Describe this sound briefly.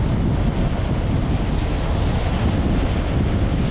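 Steady low rumble and hiss of a moving car's road and wind noise, with wind buffeting the microphone.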